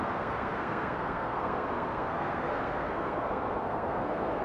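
Steady, even rushing noise with a low rumble and no distinct tones or beats.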